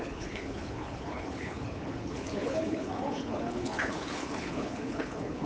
Hevitz, Hevitz Lake, Preparing the bath
Hévíz, Hungary, 27 July 2010